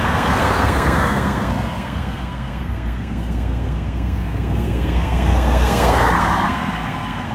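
Road traffic passing: two vehicles swell up and fade away, one about half a second in and another around five and a half seconds in, over a steady low rumble.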